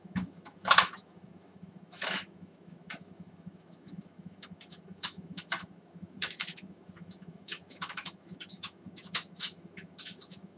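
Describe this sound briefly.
Irregular clicks, clinks and scrapes of metal parts and screws being handled as a projector is dismantled by hand.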